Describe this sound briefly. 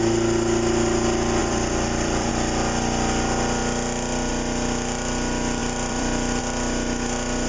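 ReGen-X generator prototype and its prime-mover motor spinning up.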